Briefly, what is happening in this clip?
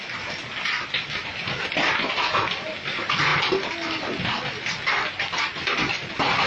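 Large hailstones falling hard and hitting cars, pavement and roofs as a dense, continuous clatter of countless small impacts.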